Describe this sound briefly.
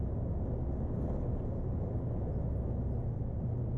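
Scania K310UB bus with its 8.9-litre five-cylinder Scania diesel and ZF Ecomat six-speed automatic, cruising steadily through a road tunnel, heard from the front of the cabin as a loud, even rumble of engine and tyre noise.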